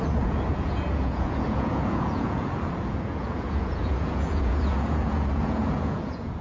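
Outdoor background noise: a steady low rumble with hiss.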